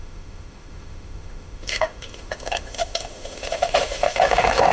Pouring beer from a glass bottle in to a drinking glass